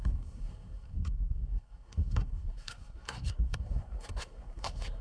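Steel Schneeboer spade with a cut-away, serrated blade being driven into and levering garden soil: a run of sharp crunches and clicks, sometimes several a second, over a steady low rumble.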